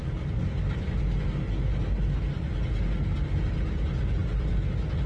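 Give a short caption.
Loud, steady low engine rumble with faint steady tones above it, from the passing container ship HMM Hamburg.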